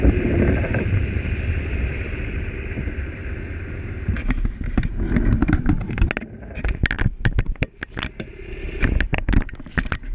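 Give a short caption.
Car interior noise while driving on wet city streets.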